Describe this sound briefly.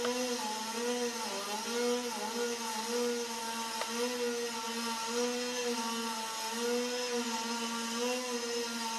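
Chainsaw running loudly.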